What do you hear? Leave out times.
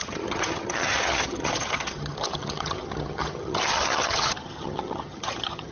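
Paper food wrappers and cardboard takeaway boxes crinkling and rustling as they are unwrapped and opened by hand, in loud spells with quieter handling between.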